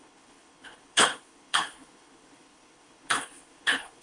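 Chalk on a blackboard as numbers are written: a handful of short, sharp tapping strokes, spaced unevenly, one of them faint.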